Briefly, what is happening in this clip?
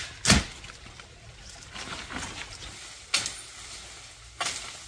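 A small stream trickling over rocks.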